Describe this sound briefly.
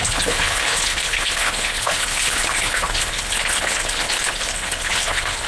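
Whole catfish frying in hot oil in a steel wok, a dense, steady sizzle with many sharp crackles, while a metal spatula stirs and turns the fish in the pan.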